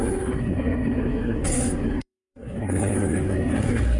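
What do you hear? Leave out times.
Interior sound of a Mercedes-Benz Citaro bus on the move: its OM457LA straight-six diesel engine running.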